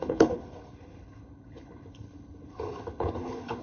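Metal mesh baskets with wooden handles being handled on a table: a sharp knock about half a second in, then a second stretch of scraping and rattling near the end.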